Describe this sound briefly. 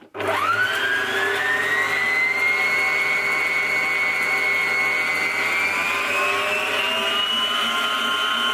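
A few clicks and knocks as the head of a Moulinex stand mixer is lowered.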